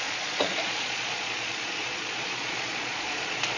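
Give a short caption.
Chopped vegetables and sauces sizzling in a wok as they are stir-fried with a metal slotted spoon.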